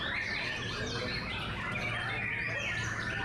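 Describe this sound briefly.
White-rumped shamas (murai batu) singing all at once, a dense chorus of overlapping whistles and chirps with no pause.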